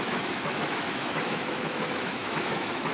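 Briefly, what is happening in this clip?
Freight train of rail fuel tank wagons rolling past, the wheels clattering over the rail joints.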